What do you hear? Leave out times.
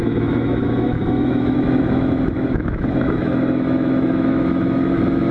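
Motorcycle engine running at road speed, its pitch holding fairly steady with slow drifts.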